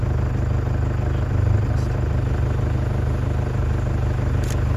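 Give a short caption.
Safari vehicle's engine idling steadily, a low even hum.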